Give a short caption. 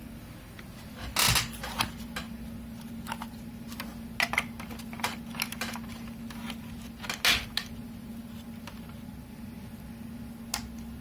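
Handling clicks and knocks of a small plastic plug-in mosquito killer lamp.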